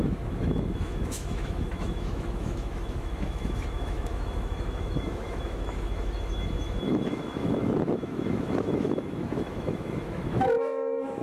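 Train rolling across a steel girder bridge: the trailing diesel locomotive's engine rumble and the wheels clattering along the rails. The low rumble drops away about seven seconds in, and a brief chord of several steady tones sounds about eleven seconds in.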